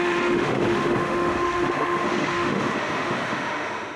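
Distant city traffic ambience with a steady hum running under it, fading out near the end.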